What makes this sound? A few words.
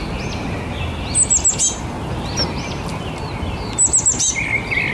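songbird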